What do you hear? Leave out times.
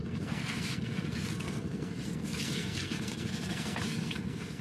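Water sloshing and splashing as a wet mesh hand net is shaken out and emptied into a metal pot in shallow water, with a few short light knocks, over a steady low hum.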